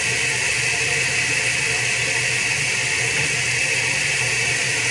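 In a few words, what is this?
hair dryer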